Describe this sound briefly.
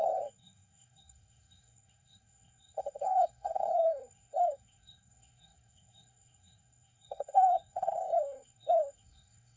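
Spotted dove cooing.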